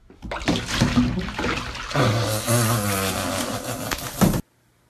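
Loud splashing and sloshing of bathwater as a cat gets into trouble at the edge of a filled bathtub, with a voice crying out over it for about a second near the middle; the sound cuts off suddenly near the end.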